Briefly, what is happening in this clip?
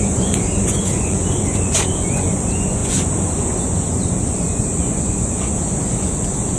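Outdoor seaside ambience: a steady low rumble and a constant high hiss.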